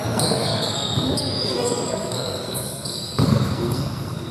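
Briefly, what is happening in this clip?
Basketball game in a large gym: the ball bouncing on the wooden court, with players' voices calling out, echoing in the hall.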